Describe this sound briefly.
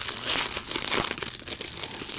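Foil trading-card pack wrappers crinkling and tearing as packs are ripped open and crumpled by hand, in irregular bursts with short pauses.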